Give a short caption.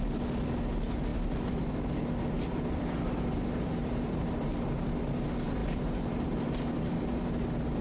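Volvo B7TL double-decker bus's engine cooling fan droning a steady hum over engine and road noise while the bus is under way, heard inside the cabin.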